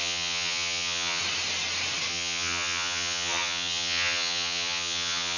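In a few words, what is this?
TIG welder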